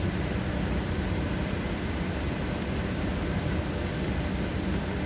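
Steady outdoor background noise with a low rumble, even throughout, with no distinct events.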